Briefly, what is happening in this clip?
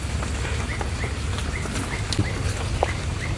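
Wet clay squishing and patting under bare hands as it is packed around the lid of a clay pot to seal it, over a steady crackling patter of small clicks.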